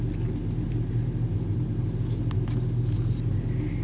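A few faint, small metallic clicks about two to three seconds in, from a metal ring stitch marker being handled and clipped back onto crochet work, over a steady low electrical hum.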